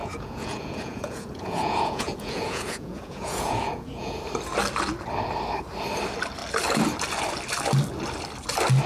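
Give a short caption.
Canal water splashing and trickling as a fishing magnet on a rope is worked in the water at the bank's edge.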